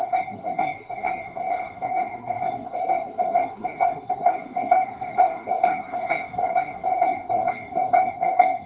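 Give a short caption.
Japanese railway level-crossing warning bell ringing.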